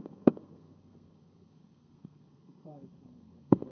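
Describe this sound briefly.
Fireworks going off: a scattered series of sharp bangs at irregular intervals, some coming in quick clusters of two or three.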